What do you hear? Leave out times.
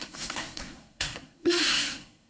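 Close-up eating of a protein bar: irregular crisp clicks and crunches.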